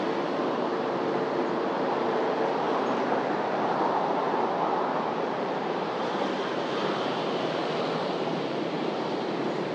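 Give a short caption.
Steady city street traffic noise.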